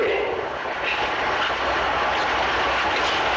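A man's brief "OK", then a steady rumbling noise with a low hum that grows slightly louder.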